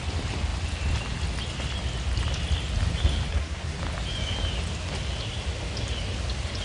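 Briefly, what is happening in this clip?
Steady rain falling on wet pavement and shrubs, with scattered drop ticks and a low rumble underneath.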